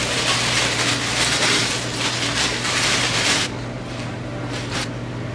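Thin plastic bread bag crinkling and rustling for about four seconds as it is handled and set down on a wooden cutting board, then two short scrapes near the end as a ceramic ramekin is moved on the board.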